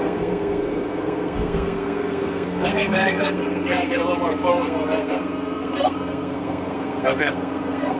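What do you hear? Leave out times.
Diesel engine running at a steady speed throughout.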